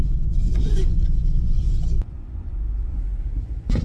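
A car's engine running, heard from inside the cabin as a steady low hum. About halfway through it drops suddenly to a quieter hum, and a short knock sounds near the end.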